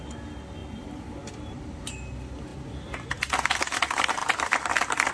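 A crowd breaks into clapping about three seconds in, a dense patter of hand claps that keeps going.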